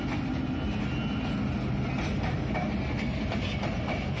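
A WDM3A diesel-electric locomotive (ALCO 16-cylinder engine) passes with its engine running in a steady low drone. The wheels clack over rail joints as the broad-gauge coaches follow, the clacks coming thicker from about halfway through.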